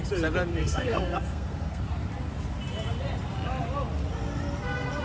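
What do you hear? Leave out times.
Steady low rumble of street traffic, with people's voices talking over it in short stretches.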